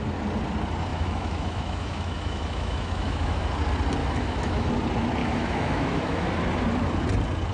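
Power tailgate of a BMW X1 closing: a faint motor hum as it lowers, then one sharp thunk about seven seconds in as it latches shut, over a steady low rumble.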